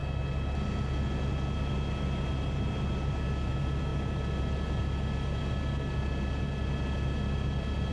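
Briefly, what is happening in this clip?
Helicopter in flight heard from inside the cabin: steady, loud rotor and engine noise, a low drone with a thin high whine on top.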